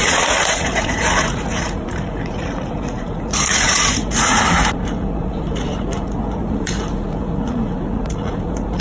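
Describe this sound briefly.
Ice cubes clattering from a scoop into clear plastic cups in several short bursts.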